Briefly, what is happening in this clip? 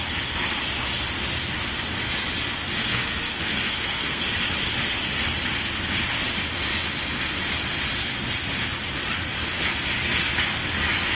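A freight train of covered hopper cars rolling past, giving a steady noise of steel wheels running on the rails.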